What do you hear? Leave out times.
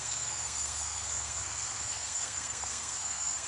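Steady high-pitched insect chorus, one unbroken shrill note from start to end, over a hiss of outdoor background noise.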